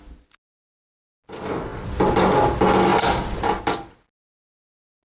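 A run of knocks and clattering handling sounds starting about one and a half seconds in and lasting a few seconds.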